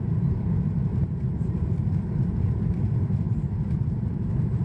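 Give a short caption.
Steady low roar of engine and airflow noise inside the cabin of a Boeing 737-800 in flight, heard from a window seat over the wing, with a faint high whine from its CFM56-7B turbofans.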